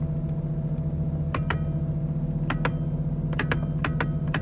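Mercedes-Benz E320 (W210) engine idling with a steady low hum, heard from inside the cabin. Over it, steering-wheel buttons are pressed to scroll the instrument-cluster menus: five sharp double clicks, a press and release each, starting about one and a half seconds in.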